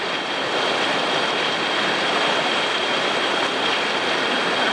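Whitewater rapids rushing steadily and loudly, heard close up at water level from a kayak in the middle of the rapid.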